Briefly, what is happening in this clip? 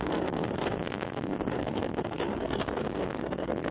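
Steady rush of wind buffeting the microphone of a camera on a bicycle descending at about 55 km/h.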